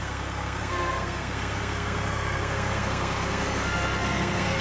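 Kioti compact tractor's diesel engine running steadily as the tractor creeps forward with its front loader, growing gradually louder.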